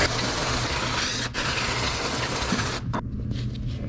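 Aerosol bike degreaser hissing as it is sprayed onto a rear-wheel cassette, with a brief break about one and a half seconds in and a sudden stop about three seconds in. After that comes a fainter rubbing as a cloth wipes the hub.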